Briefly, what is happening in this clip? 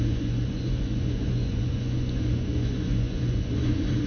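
Domestic sewing machine running steadily, stitching a three-step zigzag through lace and stretch elastic: a steady low motor hum.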